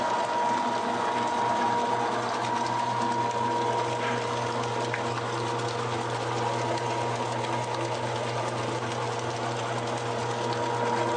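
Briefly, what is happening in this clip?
Motor-driven rotary potato slicer running steadily: a constant mechanical hum with a few steady tones, as potatoes fed through its tubes are cut into chip slices.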